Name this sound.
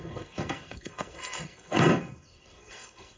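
knocks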